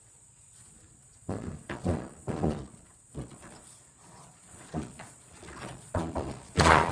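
An overturned car's metal body being banged and crunched as an African elephant bull shoves and tips it with its tusks and trunk. A run of heavy bangs and scrapes starts about one and a half seconds in, with the loudest crash near the end.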